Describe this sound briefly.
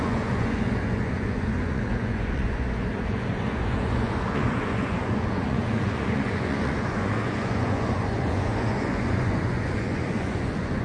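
Road traffic going past.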